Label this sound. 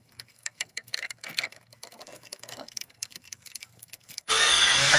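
power screwdriver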